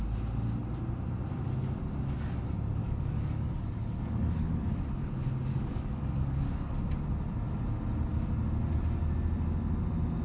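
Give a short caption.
Isuzu Journey J (KK-MJ26HF) small route bus driving, heard from inside the cabin.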